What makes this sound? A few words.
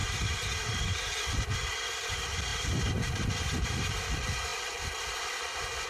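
firework fountain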